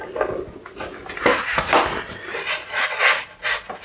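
Flour bag rustling as flour is shaken out into a metal flan tin to dust its base, heard as a series of soft, irregular scuffs and taps.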